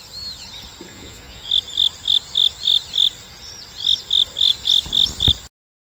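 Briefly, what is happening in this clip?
Crickets chirping.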